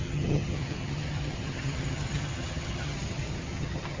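Low rumble of road traffic mixed with wind noise on the microphone, a little louder in the first second and then steady.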